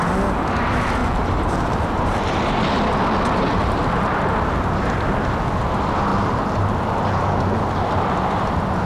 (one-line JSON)
{"title": "Montreal: Turcot Yards - Turcot Yards", "date": "2009-03-17 15:30:00", "description": "equipment used: Korg Mr 1000\nThis was taken on some abandon train tracks between to murals of graffitti, i walk towards some water falling from the Turcot Int. at the end", "latitude": "45.47", "longitude": "-73.60", "altitude": "25", "timezone": "America/Montreal"}